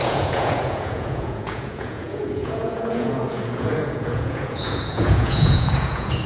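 Table tennis ball being struck and bouncing on the table, a series of sharp irregular clicks in a large, echoing hall.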